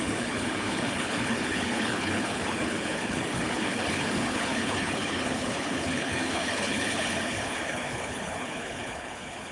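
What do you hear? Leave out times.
Passenger coaches of a locomotive-hauled train running past at speed: a steady loud rush and rumble of wheels on rails.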